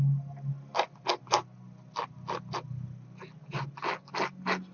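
Plastic palette knife scraping across an oil-painted canvas in about fifteen short, quick strokes, pulling black oil paint down from a painted mountain ridge, over a faint steady low hum.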